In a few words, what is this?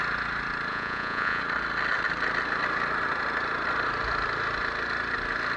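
snowblower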